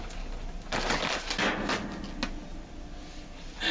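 Kitchen handling noises: a few short clicks and rustles of items being handled on the counter, clustered about one to two and a half seconds in.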